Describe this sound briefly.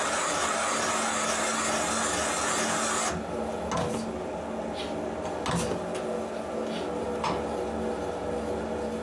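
Carbide cutter of a Sunnen VGS-20 valve seat machine cutting an exhaust valve seat in a panhead cylinder head: a scraping rasp of the cutter on the seat, in several passes with short pauses between them and a few sharp clicks early on, over a faint steady machine hum.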